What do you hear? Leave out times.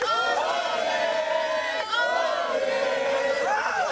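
A group of boys' and young men's voices chanting together in a loud, sustained mass of voices.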